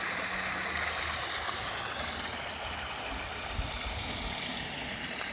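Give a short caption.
Small meltwater waterfall running down a rocky slope, a steady sound of flowing and splashing water.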